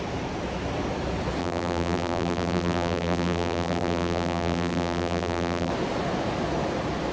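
Ocean surf breaking on a sandy beach, a continuous wash of waves that swells a little in the middle.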